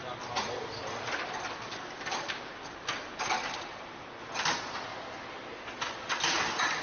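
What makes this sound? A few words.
hand tools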